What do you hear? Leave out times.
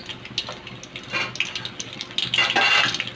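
Battered green chillies (chilli bajji) deep-frying in hot oil in a kadai: a steady sizzle with frequent sharp crackles and pops.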